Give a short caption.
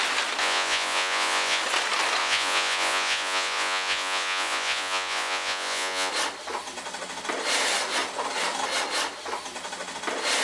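A weaving shed full of old shuttle looms running, a dense fast mechanical clatter that starts abruptly.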